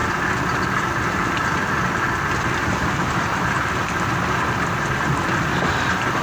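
Steady thunderstorm rain falling, with a low rumble underneath and one sharp click about five and a half seconds in.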